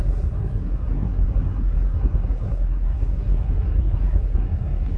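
Steady low rumble of a car heard from inside its cabin as it creeps forward in slow traffic.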